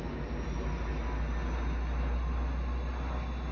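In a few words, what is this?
train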